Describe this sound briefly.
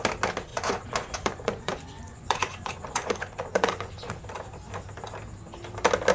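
Plastic fairing panels of a Suzuki Smash 115 scooter being pressed back into their clips and screwed down by hand with a screwdriver: a run of irregular light clicks and taps.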